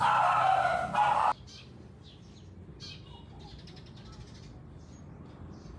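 A loud animal call lasting just over a second, in two parts, followed by faint scattered bird chirps.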